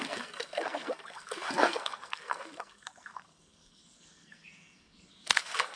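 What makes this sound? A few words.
water splashing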